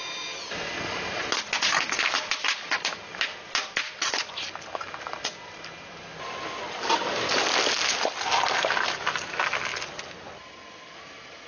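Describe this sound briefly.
Brittle plastic objects cracking and crunching as a car tyre rolls over and crushes them.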